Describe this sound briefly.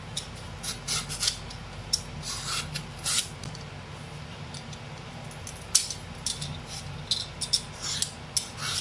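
Vegetable peeler scraping strips of skin off a raw green plantain in quick, irregular strokes.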